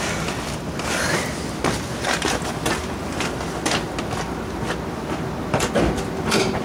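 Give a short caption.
Handling clicks and knocks as a phone is set down and steadied.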